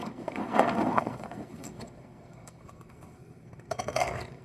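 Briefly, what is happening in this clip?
Dry cat kibble dropped by the handful into a stainless steel bowl.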